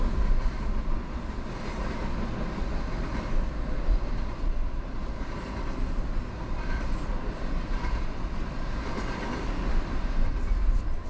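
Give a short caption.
Norfolk Southern double-stack container train rolling past: a steady rumble of freight-car wheels on the rails that goes on without a break.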